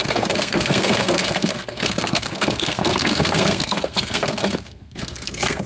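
Live carp thrashing and slapping against each other and the walls of a plastic drum as the fish are handled and tipped out. It is a dense run of wet slaps and knocks that thins out about four and a half seconds in.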